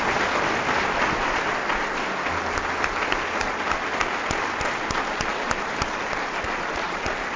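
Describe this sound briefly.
Audience applauding after a live dance performance.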